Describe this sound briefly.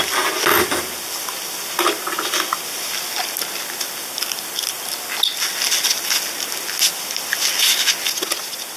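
Gloved hands handling a wire fishing rig and a drilled penny: scattered rustles and small metallic clicks.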